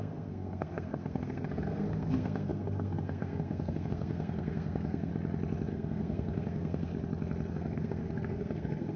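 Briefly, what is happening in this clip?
Pengor Penguin amphibious vehicle's engine running as it motors across a lake.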